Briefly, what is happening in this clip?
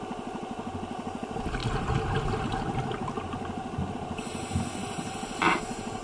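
Underwater ambient noise through a camera housing.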